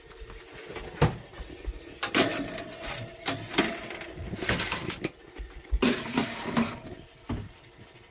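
Kitchen food-prep handling sounds: scattered knocks and clicks of utensils and dishes, with a few short rustling or scraping bursts.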